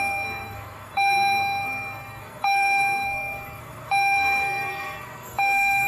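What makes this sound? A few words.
crossing bell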